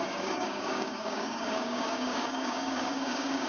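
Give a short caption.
Electric stand mixer running steadily, its balloon whisk beating cold whipping cream in a stainless steel bowl as the cream stiffens into whipped cream.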